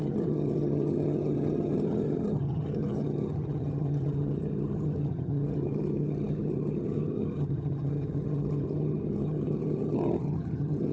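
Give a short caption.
125 cc pit bike's single-cylinder four-stroke engine running on the move, its pitch rising and falling with the throttle, with the bike clattering over a rough dirt track. There are a few short knocks.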